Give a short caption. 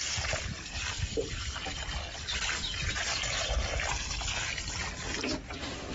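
Water trickling from a plastic watering can onto loose, freshly dug soil, watering in a newly set plant.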